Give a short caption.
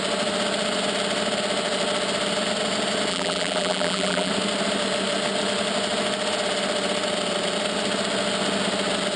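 Quadrixette 30 quadcopter's motors and propellers whining steadily in fast flight, heard from a camera carried on the craft, the whine wavering slightly in pitch as the throttle changes.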